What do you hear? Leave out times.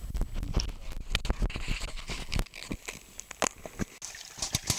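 Running water.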